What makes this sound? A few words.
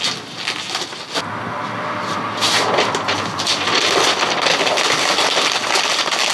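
wrapping paper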